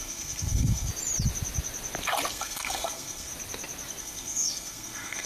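A hooked catla splashing and swirling at the water's surface while being played on a pole, with a few dull low thumps about half a second in and a short burst of splashing near the middle. Two short, falling bird chirps sound over it.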